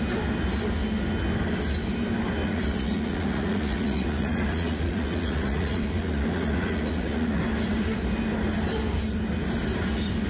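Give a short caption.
Union Pacific freight train's covered hopper cars rolling past at speed: steel wheels on rail making a steady loud rumble with a constant hum, and scattered light clicks and clanks.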